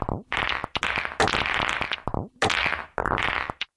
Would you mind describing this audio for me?
Sound effects > Other mechanisms, engines, machines
This collation of lawn bowls and billiard balls was used as distant atmosphere to indicate the resetting of an end in a game of Lawn Bowls. The sources are all unencumbered and / or fabricated with audacity. This FX is part of a Lawn Bowls Contact Sounds set that I thought may be useful. They were not intended as foreground FX but rather as emphasis and atmosphere. (Foley work more or less) The original mics are not relevant but included a Motorola phone and a condenser mic. The intent (technically) was close mic.